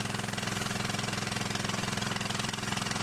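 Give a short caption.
Gasoline-powered portable fire pump engine running steadily at operating speed, pumping water out through a fully open fire hose.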